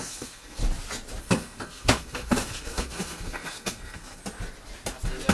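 Boxing gloves landing punches during sparring: a string of sharp smacks at uneven intervals, about eight strong ones.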